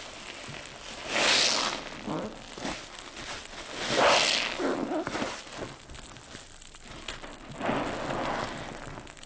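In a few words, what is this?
sponge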